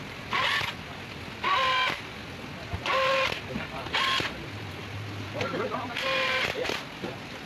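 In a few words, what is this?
voice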